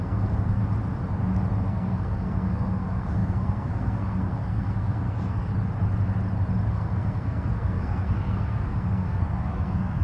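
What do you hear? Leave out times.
Steady low hum with a faint, rapidly pulsing high-pitched trill running through it.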